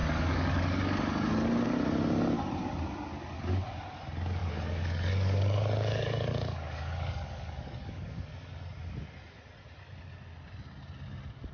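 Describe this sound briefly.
Scania R164 480's 16-litre V8 diesel pulling away under load.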